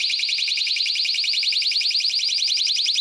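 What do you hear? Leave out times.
Personal safety alarm sounding with its pin pulled, out in the open with no insulation around it: a very loud, shrill, rapidly pulsing high tone, measured at about 105 decibels.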